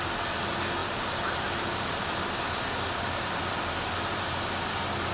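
Steady in-flight noise inside an airliner at cruise altitude: an even, unbroken rush of airflow and jet engines with a constant low hum underneath.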